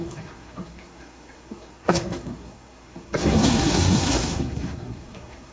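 Fisher & Paykel EcoSmart washer filling in pulses: the water valves switch on and off and water rushes into the tub in separate surges. One surge dies away in the first second, a short one comes about two seconds in, and a longer one starts about three and a half seconds in and fades. This erratic pulsing fill is caused by a failed balance switch.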